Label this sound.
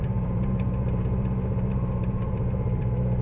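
vehicle engine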